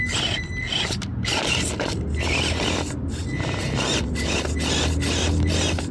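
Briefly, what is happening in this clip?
Traxxas TRX-4M mini crawler, fitted with Injora UD gears, crawling over rock: a low drivetrain hum under repeated scrapes and clicks of tyres and chassis on stone.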